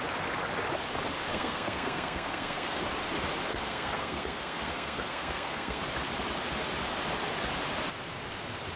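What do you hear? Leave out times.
Mountain valley stream, water rushing steadily, shifting in tone a few times.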